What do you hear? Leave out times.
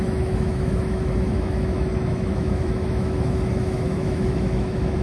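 Road traffic noise from a convoy of heavy trucks coming down a wide road.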